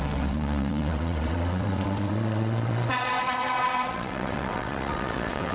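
Vintage Foden lorry's diesel engine pulling away under load, its pitch rising steadily for about three seconds, then one truck-horn toot lasting about a second as the lorry passes.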